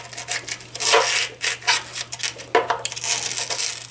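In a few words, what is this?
metal tool scraping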